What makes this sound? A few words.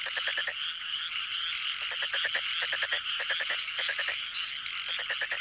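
animal calls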